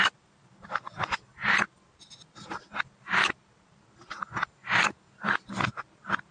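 Painted wooden balls clacking as a wooden spoon scoops them from wooden cups and drops them into a wooden bowl of other balls. There are four louder knocks about a second and a half apart, as each ball lands, with light taps and scrapes of the spoon between them.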